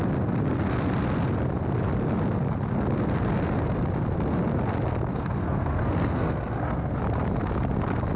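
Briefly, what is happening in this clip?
Corben Baby Ace light aircraft in flight: the engine and propeller running steadily under a loud rush of wind buffeting the microphone in the open cockpit.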